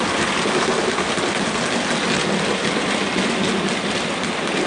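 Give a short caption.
Model railway train of loaded open wagons rolling past.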